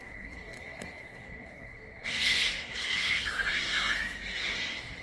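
Evening outdoor ambience: a steady high-pitched insect trill throughout. About halfway in, a run of harsh hissing pulses, about two a second, joins it, along with two short warbling bird notes.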